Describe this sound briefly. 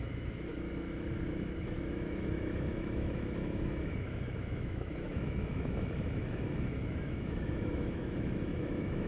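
Honda CRF250L Rally's single-cylinder four-stroke engine running steadily under way on a sandy dirt track, heard from the bike's onboard camera.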